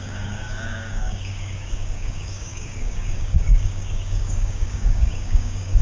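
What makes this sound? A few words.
llama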